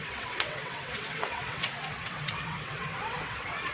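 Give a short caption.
Spinach leaves in gram-flour batter frying in hot oil in a pan.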